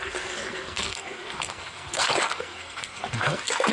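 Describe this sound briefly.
Shallow stream water trickling and running over rocks, with irregular splashes as someone wades through it.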